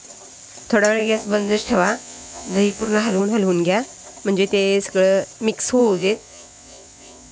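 A woman speaking in short phrases, over a steady high-pitched whine in the background.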